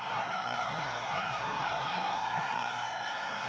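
Corded electric pet clipper running with a steady buzz as it shaves a small dog's coat.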